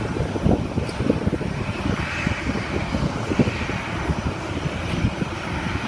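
Jet airliner engines running at a distance, a steady rushing noise, under irregular low buffeting of wind on the microphone.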